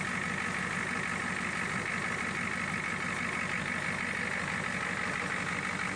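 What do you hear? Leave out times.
6.9-litre V8 diesel engine running at a steady idle, just after its first start after sitting for a long time.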